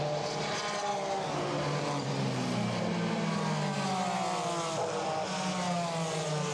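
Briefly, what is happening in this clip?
American Le Mans Series race cars passing one after another on a road course, several engines overlapping. Their notes repeatedly fall and rise as the cars brake, shift and accelerate through the bend and past.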